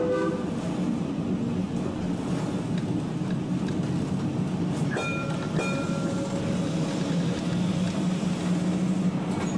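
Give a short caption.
W2-class tram streetcar running along its track, with a steady hum and rolling wheel noise.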